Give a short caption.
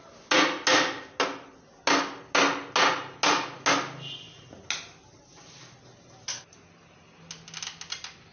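Sharp metal knocks in quick succession, about eight of them, each ringing briefly, as the housing half of a Toyota A245E automatic transmission is seated onto the gearbox. After them come scattered lighter clicks and clinks of bolts and tools.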